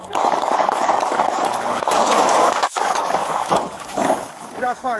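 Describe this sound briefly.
Police officers' voices talking and shouting over a body-worn camera microphone during a vehicle chase.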